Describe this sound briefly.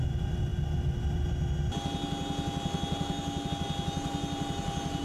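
CH-47F Chinook tandem-rotor helicopter in flight.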